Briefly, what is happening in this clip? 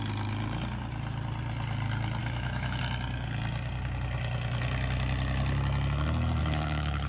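Heavy diesel engine of earthmoving machinery running under load, its pitch easing up and down.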